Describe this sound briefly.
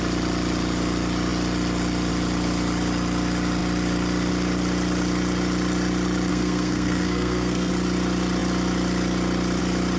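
Timber Harvester bandsaw mill running at a steady speed: a steady engine drone with an even hiss above it.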